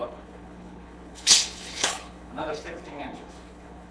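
Steel tape measure retracting: a sudden sharp start about one and a half seconds in, about half a second of whirring, then a second, smaller clack as the blade runs home into its case.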